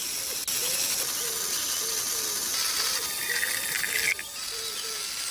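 Small motor-driven miniature sugarcane juice crusher running, its rollers and gears making a steady whirring that pulses about twice a second. A brief crackling for about a second near the middle.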